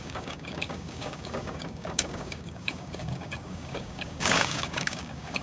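Chewing a crispy fried chicken sandwich: faint clicks and small crunches from the mouth, with one brief louder burst of noise about four and a half seconds in.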